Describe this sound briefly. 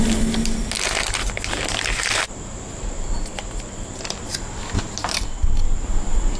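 Tea being made.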